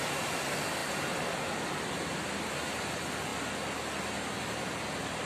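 Steady machinery noise of a ship's engine room, an even, unchanging din of running engines, pumps and ventilation blended together.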